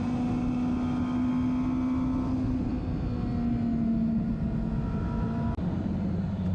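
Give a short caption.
Sport motorcycle engine running at a steady cruise, heard from the rider's helmet.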